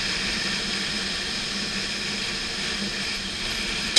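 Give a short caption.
Motorcycle ride on a dirt track as heard through an action camera.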